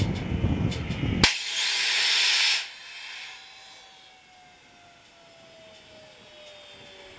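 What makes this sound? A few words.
jet engine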